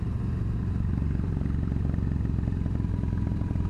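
Yamaha V Star 1300's V-twin engine running steadily at road speed, with an even low pulse, as the motorcycle rides downhill.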